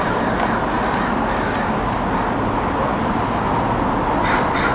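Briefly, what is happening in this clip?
Crows cawing over steady outdoor background noise.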